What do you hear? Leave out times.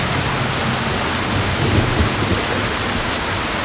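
Heavy rain falling steadily, a dense hiss.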